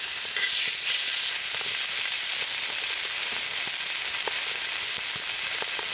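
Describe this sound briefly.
Pork belly slices sizzling on a hot griddle over a wood fire.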